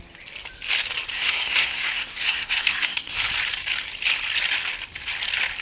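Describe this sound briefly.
Snail shells clicking and rattling against each other and a stainless steel basin as they are scrubbed by hand under running hose water.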